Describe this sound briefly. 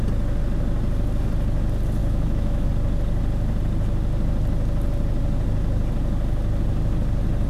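A motor vehicle's engine running steadily: a loud low rumble with a constant hum.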